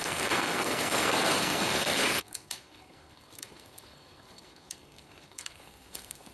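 Rustling footsteps through woodland leaf litter for about two and a half seconds, then, after a sudden drop in level, a few sharp clicks and ticks as paracord is handled and tensioned around a tree trunk to rig a tarp ridgeline.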